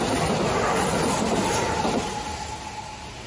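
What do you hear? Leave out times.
Kintetsu Osaka Line trains passing over a level crossing, their wheels clattering over rail joints in quick rhythm.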